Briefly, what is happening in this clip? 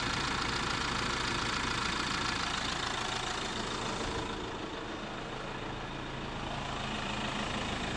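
Nissan NP300 Navara's turbo-diesel engine started with the key.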